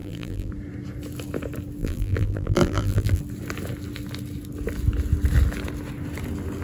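Parchment paper being peeled off the bottom of a baked angel food cake: faint rustling and crinkling of the paper, busiest about two seconds in and again around five seconds, with a low steady hum underneath.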